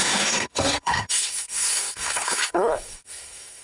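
Frying pan banging and scraping against the metal grates of a gas hob in a series of short, rough bursts, with a quieter stretch near the end.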